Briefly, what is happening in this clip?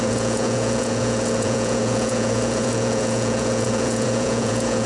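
Stick (shielded metal arc) welding on a pipeline joint: the arc crackles and hisses steadily with an engine-driven welding machine humming underneath.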